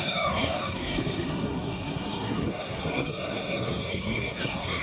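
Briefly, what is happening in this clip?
F3D pylon-racing model planes' two-stroke engines running at high revs as they fly the course.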